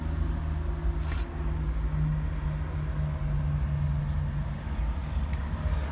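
A steady, low engine hum, like an engine idling.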